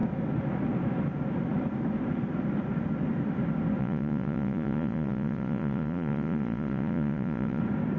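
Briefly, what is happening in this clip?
Steady cabin noise of a Boeing 777-300ER in cruise: a constant low drone of its GE90 engines and airflow past the fuselage, heard inside the cabin, with faint steady tones above it.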